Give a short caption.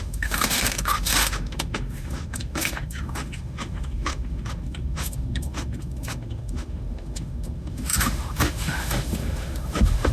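Close-up chewing and crunching of raw baby carrots, with many small crisp clicks.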